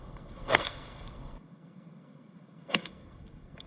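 An 8-iron striking a golf ball off the tee: one sharp, crisp crack under a second in. A second, smaller click follows about two seconds later.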